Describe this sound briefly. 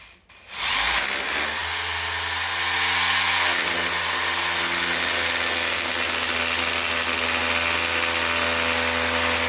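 Corded electric drill boring a hole through a glazed floor tile into the floor beneath, the motor running steadily under load.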